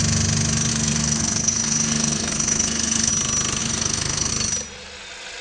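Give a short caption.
A power tool runs loudly and steadily with a high whine.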